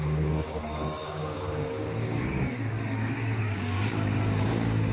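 Motorcycle engine running steadily while the bike is driven and pushed through a shallow river, with water splashing around it; the engine note drops about two seconds in.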